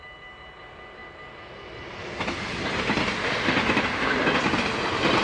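A Dutch level-crossing bell rings faintly at first. Then a double-deck passenger train comes up and passes at speed, louder from about one and a half seconds in, with a steady rumble of wheels on rails and rapid clatter over the rail joints.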